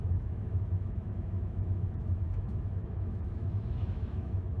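Steady low drone of a car driving at highway speed, tyre and engine noise heard inside the cabin.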